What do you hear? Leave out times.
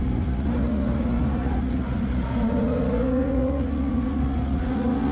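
Sport motorcycle engine running hard at high revs on the move.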